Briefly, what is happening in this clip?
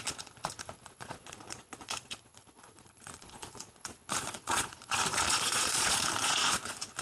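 Plastic wrapping on a DVD case crinkling and tearing as it is handled and pulled off by hand.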